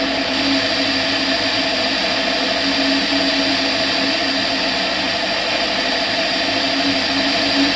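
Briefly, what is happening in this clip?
Tetras ultralight aircraft's engine and propeller running steadily in flight, a constant drone with a hiss of rushing air, recorded close to the propeller on the outside of the airframe.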